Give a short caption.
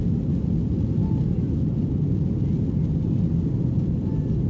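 Cabin noise of a Southwest Airlines Boeing 737 taking off and climbing: a steady, loud, low roar of the jet engines at climb power and the rushing air, heard inside the cabin by the wing.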